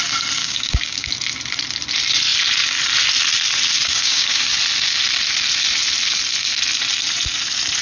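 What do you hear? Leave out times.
A5 Wagyu steak sizzling in hot oil in a frying pan as its edges are seared, held in tongs.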